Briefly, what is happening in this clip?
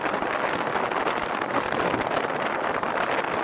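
Steady wind rush and road noise from a moving motorcycle, heard through a bike-mounted camera's microphone.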